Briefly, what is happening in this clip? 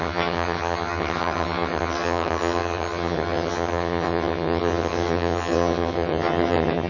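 An engine running steadily at an even pitch.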